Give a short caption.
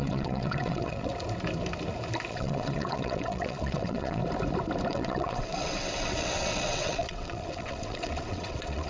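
Scuba diver breathing through a regulator underwater.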